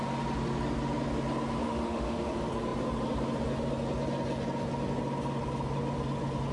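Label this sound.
propeller plane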